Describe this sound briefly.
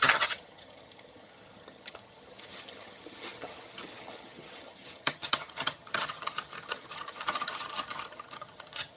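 Small Phillips screwdriver backing screws out of a computer's metal mainboard shield: light metallic clicks and ticks that come in short clusters, with pauses between them.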